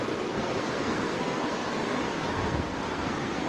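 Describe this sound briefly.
Fast mountain creek rushing over rocks through a riffle: a steady, even rush of water.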